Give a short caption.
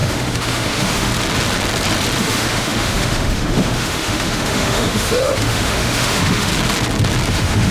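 Heavy rain drumming on a moving car's roof and windshield, with tyre and road rumble from the wet highway underneath, heard from inside the car.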